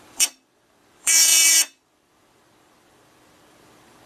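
Piezo buzzer of a 555-timer shadow detector sounding: a very short blip, then a steady, evenly pitched buzz lasting about half a second.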